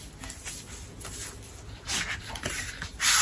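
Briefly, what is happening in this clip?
A cardboard album box being handled and opened: faint rustling.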